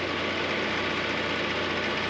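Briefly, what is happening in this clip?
John Deere 650J dozer's diesel engine running steadily while it drives the 4000S winch, wire rope spooling onto the drum under tension.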